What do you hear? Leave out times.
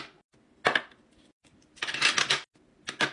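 Pens, markers and clear hard-plastic drawer organizers clacking and rattling as they are set down and sorted into a drawer.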